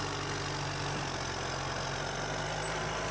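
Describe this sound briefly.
Tractor diesel engine running steadily at low revs.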